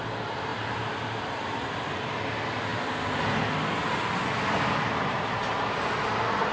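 Front-load garbage truck's engine revving to drive its hydraulics as the fork arms lift a dumpster up over the cab. The noise swells louder through the middle of the lift.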